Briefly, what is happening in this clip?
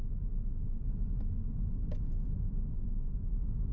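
Hyundai Tiburon heard from inside the cabin while driving: a steady low engine and road rumble.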